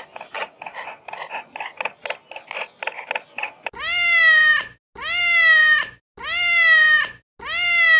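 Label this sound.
cat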